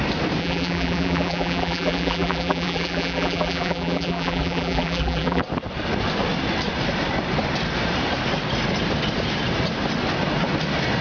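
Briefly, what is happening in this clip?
A RO-RO freight train's loaded flat wagons rolling past close by, a steady loud noise of steel wheels running on the rails.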